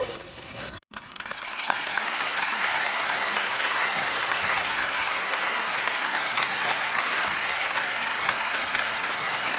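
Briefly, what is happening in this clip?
A parrot sings briefly.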